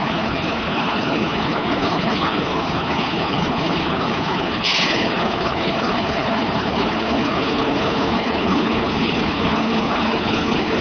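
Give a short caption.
A track renewal train's engine and hydraulic machinery run steadily with a constant hum and whine.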